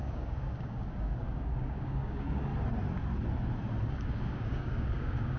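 Street traffic: a steady low rumble of vehicle engines and tyres on the road, with a higher tyre hiss building slightly toward the end.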